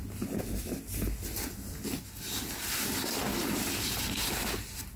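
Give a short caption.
Rustling of a quilted fabric stroller footmuff being handled and fitted over the seat.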